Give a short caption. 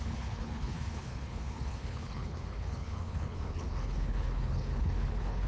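Road traffic on a wet street: vehicles passing with tyre noise on the wet road surface, swelling and fading several times over a steady low rumble.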